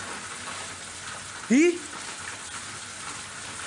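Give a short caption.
A steady, even hiss.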